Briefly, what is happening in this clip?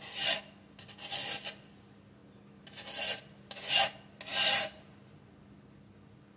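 A metal spoon scraping egg yolks through a fine wire-mesh sieve.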